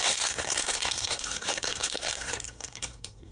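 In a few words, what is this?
card pack wrapper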